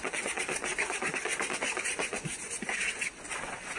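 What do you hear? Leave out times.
Sheet of carbon-fibre vinyl wrap film crackling and rustling as it is handled, peeled from its backing paper and laid over a car roof, with irregular sharp crinkles and clicks throughout.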